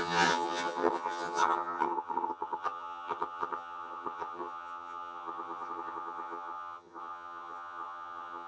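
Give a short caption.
A steady chorus of calling frogs.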